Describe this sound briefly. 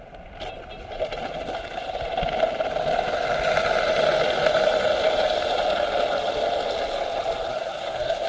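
Muffled underwater noise heard through an action camera's waterproof housing.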